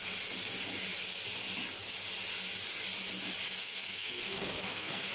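Chopped tomato and vegetables sizzling in hot oil in a kadai as they are stirred with a slotted spoon: a steady, high hiss.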